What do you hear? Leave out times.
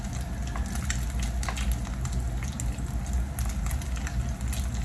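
Ground-beef omelette patties frying in hot oil in a pan: a steady sizzle with many small crackles and pops throughout.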